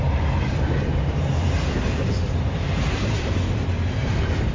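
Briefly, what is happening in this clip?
Double-stack intermodal well cars rolling past: a steady heavy rumble of steel wheels on the rail, broken by irregular clacks as the wheelsets cross rail joints.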